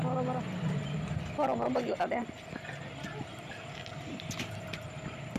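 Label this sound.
voice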